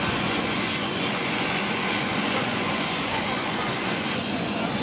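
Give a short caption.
Presidential helicopter parked with its turbine engines running, a loud steady noise.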